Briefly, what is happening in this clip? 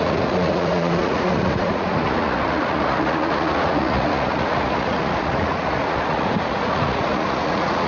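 Steady city road traffic heard from a moving bicycle: a continuous hiss of passing vehicles and wind on the microphone.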